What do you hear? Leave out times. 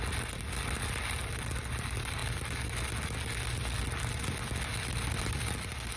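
Stick-welding arc burning steadily with a continuous hiss as the electrode runs a bead, joining a plate end cap to 8-inch steel pipe.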